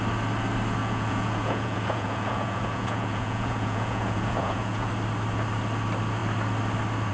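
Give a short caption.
Heavy diesel engine of construction machinery running under load.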